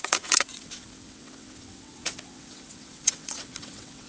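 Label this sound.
leaf panel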